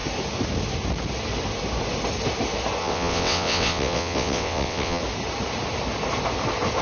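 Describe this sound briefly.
An express train passing close alongside at speed, heard from another moving train: a loud rush with the clatter of wheels over rail joints.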